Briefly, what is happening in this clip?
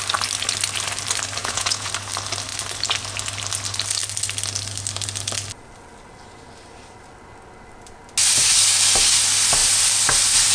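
Food frying in a pan, with hot oil sizzling and crackling around fried eggs.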